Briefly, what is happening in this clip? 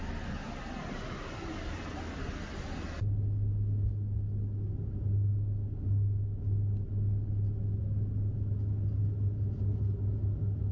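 Loud traffic noise from vehicles.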